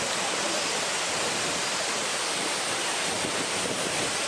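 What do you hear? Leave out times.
Kani-daru waterfall pouring steadily into its plunge pool: a constant, loud rushing of water.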